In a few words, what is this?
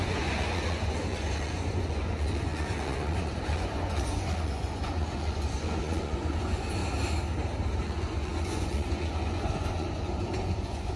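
train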